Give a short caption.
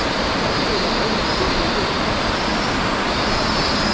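Outdoor summer ambience: a steady rushing noise with insects calling in regular pulses.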